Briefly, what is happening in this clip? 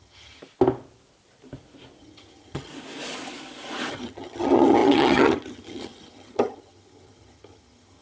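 A hard plastic tool case is handled on a wooden workbench: it scrapes and rubs against the wood, with sharp plastic clicks and knocks from its latches and lid and from the cordless drill being lifted out.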